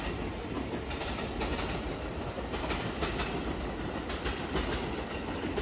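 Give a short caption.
Electric train running on the station tracks.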